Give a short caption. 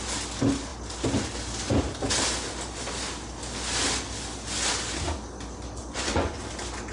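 Rummaging in an open refrigerator: rustling of packages and scattered knocks of containers and shelves being moved.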